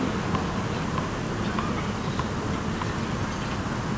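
A tennis ball bounced repeatedly on a hard court by the server before serving: faint, evenly spaced ticks, nearly two a second, over the low murmur of the crowd.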